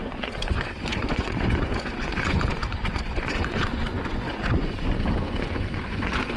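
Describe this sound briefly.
Mountain bike riding down a rocky trail: tyres crunching over loose rock and dirt, with the bike rattling and knocking over the rocks and a steady rumble of wind on the microphone.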